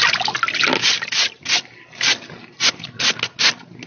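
Shallow water splashing and dripping in short, irregular bursts as hands rinse a crab and scrub it with a plastic brush.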